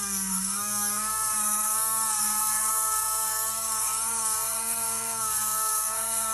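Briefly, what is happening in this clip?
Small USB-rechargeable rotary engraving tool running steadily as it cuts a curved carbon and balsa spar outline, a high whine over a hiss. Its pitch dips briefly a few times as it is pulled along.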